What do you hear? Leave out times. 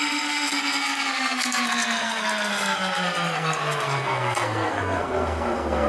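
A machine's hum with many tones together. It holds steady.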